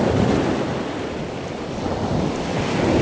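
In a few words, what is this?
waves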